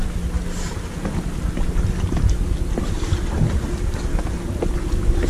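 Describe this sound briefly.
Wind buffeting the camera microphone in a steady low rumble, with a faint steady hum underneath and a few small ticks.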